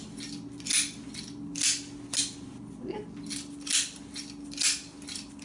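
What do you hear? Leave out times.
Safety wire twister pliers being worked to spin 16-gauge copper wire.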